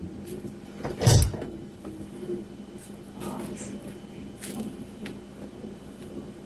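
Electric griddle set back down on the countertop with one heavy thump about a second in, followed by faint scraping and light ticks of a silicone spatula spreading batter across the griddle surface.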